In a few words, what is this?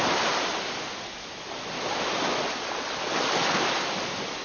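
ocean waves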